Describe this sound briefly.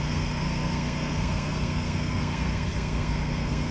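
Lawn mower engine running steadily.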